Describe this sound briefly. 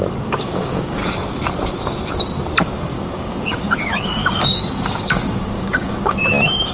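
Juvenile white-tailed eagle squealing while it mantles over a fish it has seized. The calls are thin and high-pitched.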